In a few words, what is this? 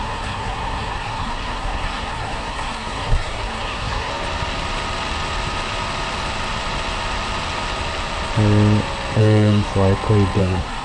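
voice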